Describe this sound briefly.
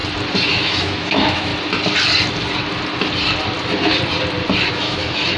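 Thick three-thread sugar syrup bubbling and sizzling in a kadhai while lumps of mawa (khoya) are stirred into it with a spoon, the spoon scraping the pan and knocking it sharply a couple of times.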